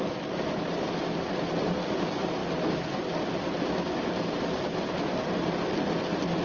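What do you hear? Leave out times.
Steady rain falling on a car's windshield and body, with the hiss of tyres on a wet road and engine noise, heard from inside the moving car.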